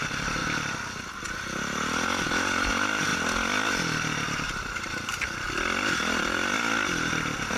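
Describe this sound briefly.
Honda CRF450 dirt bike's single-cylinder four-stroke engine at race pace, revving up and dropping off again and again as the throttle is opened and closed, with clattering knocks over rough ground.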